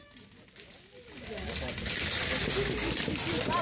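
An air horn blast cuts off at the start. After a short lull, rapid sharp clicking of airsoft guns firing sets in about two seconds in, with faint voices underneath.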